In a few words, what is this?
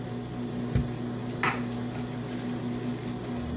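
computer fan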